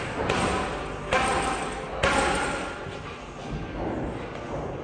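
Gloved punches landing on a round hanging heavy bag: a run of sharp thuds roughly a second apart, the last one softer.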